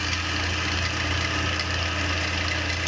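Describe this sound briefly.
Table saw's 10-inch blade running, with its motor underneath.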